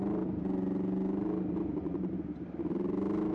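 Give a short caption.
Motorcycle engine heard from the rider's seat while riding in traffic, its note rising and falling with the throttle.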